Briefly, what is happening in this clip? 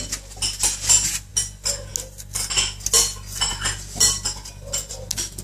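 Rapid, irregular metallic clinking and jingling, many short strikes each with a brief high ring.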